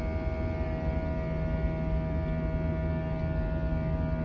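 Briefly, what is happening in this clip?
Airbus A321 jet engines heard from inside the cabin during the climb after takeoff: a steady rumble under several steady whining tones.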